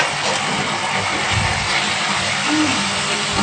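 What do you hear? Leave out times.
Chicken pieces in barbecue sauce sizzling steadily in a non-stick frying pan, with a few light clicks scattered through.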